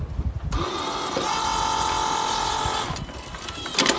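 Electric hydraulic pump of a large remote-control excavator whining steadily from about a second in, dropping away near three seconds and starting again with a click near the end. A dull knock at the start.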